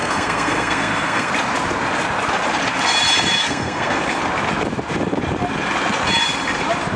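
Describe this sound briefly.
Steady, loud rail noise from a freight yard: Class 66 diesel locomotives running among freight wagons.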